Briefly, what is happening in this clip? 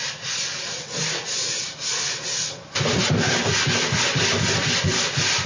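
Microfiber cloth buffing wax off a wooden desk leg: faint rhythmic rubbing strokes.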